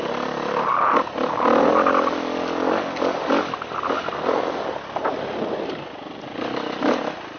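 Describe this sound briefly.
KTM 350 EXC four-stroke single-cylinder dirt bike engine revving up and down under changing throttle while being ridden, with occasional knocks and clatter from the bike over rough ground.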